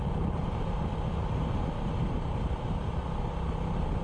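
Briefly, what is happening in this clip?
97cc motorbike engine running steadily while riding at an even speed, a constant low hum with no revving up or down.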